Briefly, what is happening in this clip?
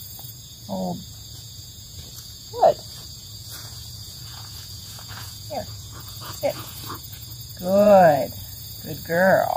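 A steady, high-pitched chorus of insects trilling.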